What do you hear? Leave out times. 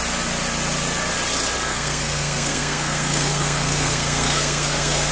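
Gener HK764 764 cc two-cylinder V-twin petrol engine running steadily, driving a ride-on power trowel.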